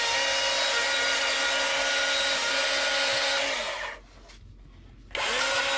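Small electric chainsaw running at a steady pitch as it trims wood. It winds down and stops about four seconds in, then starts again a second later and speeds back up.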